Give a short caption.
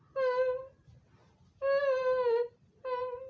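A child humming a run of short held notes at much the same pitch.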